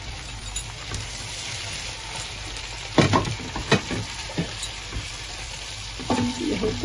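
Onions, tomatoes and peppers frying in a nonstick pan with a steady sizzle, stirred with a silicone spatula. The spatula scrapes and knocks against the pan a few times about halfway through.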